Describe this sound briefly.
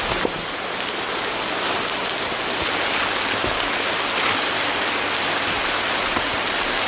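Steady rain falling, with a few sharper knocks.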